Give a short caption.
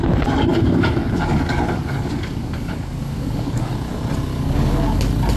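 Diesel engine of a JCB wheel loader working as it pushes and spreads a pile of soil.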